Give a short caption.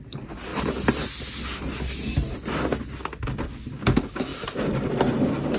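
Hands handling and sliding a large cardboard box on a desk mat.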